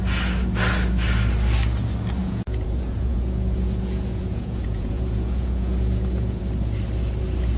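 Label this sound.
breathing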